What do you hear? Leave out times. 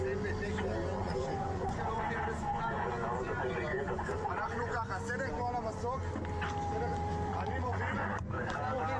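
Voices talking over a steady low engine drone.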